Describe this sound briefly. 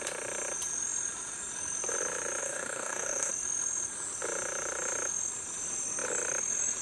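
Steady high-pitched insect chorus.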